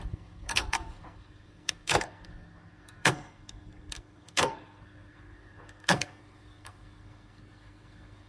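Grundig TK60 valve tape recorder's piano-key transport mechanism clacking sharply six or seven times, about once a second and sometimes in quick pairs, as its keys are worked during a function test. A faint steady hum from the running drive sits underneath.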